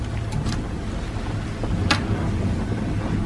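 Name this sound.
room hum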